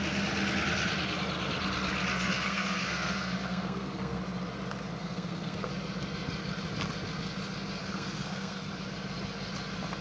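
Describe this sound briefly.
Steady low engine hum from motor vehicles or machinery.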